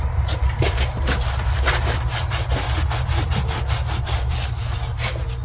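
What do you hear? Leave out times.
Microfiber rag scrubbing degreaser-soaked grime off a car's engine bay sheet metal and cables, a fast, uneven run of rubbing strokes. A steady low hum runs underneath.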